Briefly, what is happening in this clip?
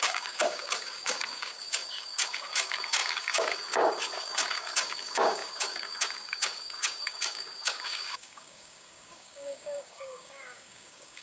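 Repeated sharp strikes: a few scattered ones, a short pause.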